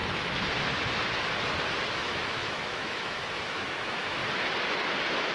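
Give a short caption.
Sea surf washing and hissing steadily.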